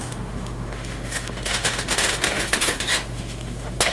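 Aluminium foil crinkling and crackling as it is peeled off a cast-iron skillet, busiest for about two seconds from a little after the first second.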